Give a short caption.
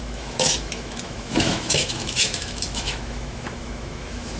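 A ferret scrabbling and shoving a stuffed toy against its igloo.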